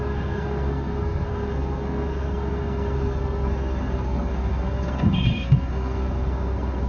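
Caterpillar 312B hydraulic excavator's diesel engine running steadily with a steady whine as the loaded bucket swings toward the truck. A brief, sharp sound comes about five and a half seconds in.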